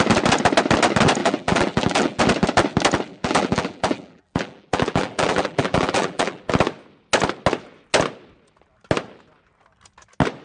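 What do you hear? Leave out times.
Several rifles firing together along a firing line. Rapid, overlapping shots come in long strings separated by short pauses, with scattered single shots in between.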